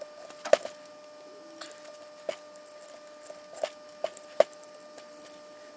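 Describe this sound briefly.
Hand tools tightening the field coil fasteners on a 12-volt tractor starter housing: a ratchet and screwdriver giving scattered, irregular metal clicks and taps. A faint steady hum runs underneath.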